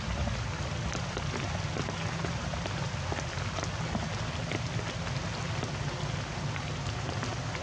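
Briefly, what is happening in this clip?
Patter of rain or dripping water: scattered irregular drops over a steady hiss.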